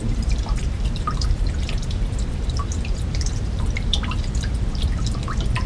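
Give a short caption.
Old gasoline dripping from a broken valve on an old generator into a drain pan full of fuel. The drips land in the liquid in a faint, continuous, irregular run of small plinks, with a few louder drops among them.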